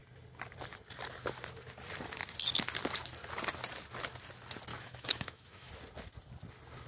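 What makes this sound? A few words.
footsteps in leaves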